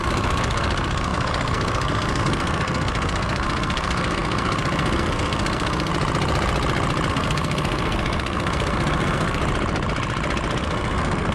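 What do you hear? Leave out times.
Fishing boat's diesel engine running steadily under way while trolling.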